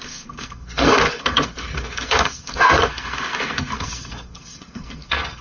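Handling noise of a Sony VAIO all-in-one computer being lifted and turned around on a desk: several scrapes and knocks, the sharpest a little over two seconds in.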